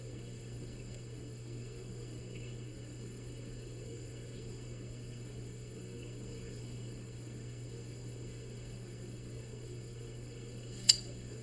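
Steady low room hum, like a fan or appliance, holding one level with no other activity; a single short click near the end.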